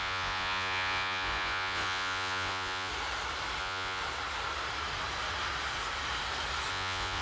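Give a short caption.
Freight train of tank wagons hauled by a 6Dg diesel locomotive passing close by.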